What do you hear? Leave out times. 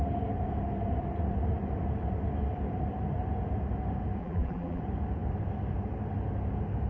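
E5-series Shinkansen heard from inside the car as it slows into a station.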